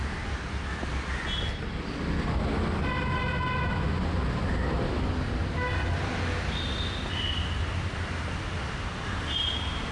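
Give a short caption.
Busy street traffic with a steady low rumble, and car horns tooting several times at irregular intervals.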